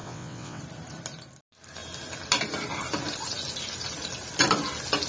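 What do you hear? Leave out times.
Shallots sizzling in hot oil in an aluminium pressure cooker, stirred with a steel ladle that clinks sharply against the pot a few times.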